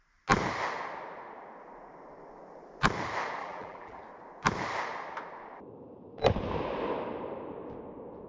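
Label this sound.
handgun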